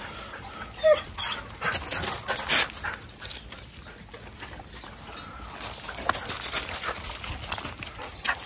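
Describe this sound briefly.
Dogs moving about a gravel yard, making scattered rustling and scuffling sounds.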